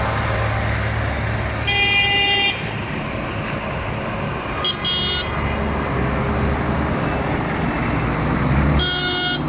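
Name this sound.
tractor horn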